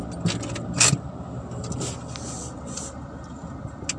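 Car engine idling, heard from inside the cabin as a steady low hum. A few sharp knocks or clicks come over it, the loudest about a second in.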